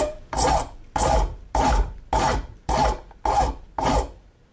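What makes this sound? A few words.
file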